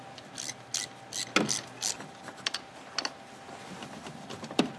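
Ratchet wrench with an E10 Torx socket clicking in short irregular bursts as it unscrews the transfer case actuator motor's mounting bolts, with scrapes and clinks of metal.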